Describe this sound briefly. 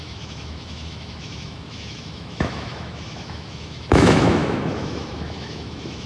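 Fireworks going off.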